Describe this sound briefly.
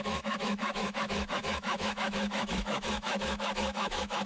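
Silky pruning saw cutting through a wooden pole by hand.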